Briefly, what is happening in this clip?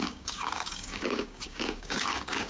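Hard clear ice being bitten and chewed.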